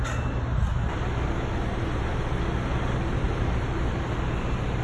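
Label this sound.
reversing alarm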